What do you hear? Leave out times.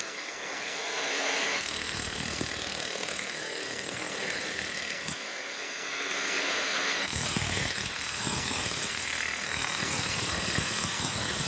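Corded electric demolition hammer chiselling into the packed soil of a plumbing trench: a continuous rattling hammer with a thin high whine. It runs in long stretches with a few short breaks.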